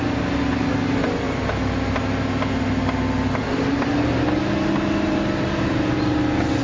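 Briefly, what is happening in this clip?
Mobile crane's diesel engine running at raised revs to drive the hoist as it lifts a personnel basket.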